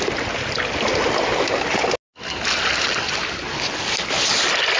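Steady outdoor noise of shallow sea water washing over a rocky shore, broken by a moment of dead silence about halfway through where the video is cut. After the cut comes a single sharp click, and the noise swells near the end.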